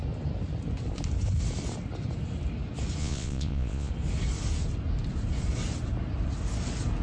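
Homemade leaf paintbrush brushing and dabbing mud paint onto brown paper: a series of soft scratchy swishes, one per stroke, over a steady low rumble.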